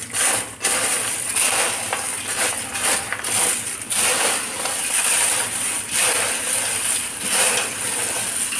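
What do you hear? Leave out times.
Hands tossing and mixing dry chivda (beaten rice flakes, fried corn flakes and peanuts) in a steel bowl. The crisp rustling and crunching carries small clicks and clinks against the steel.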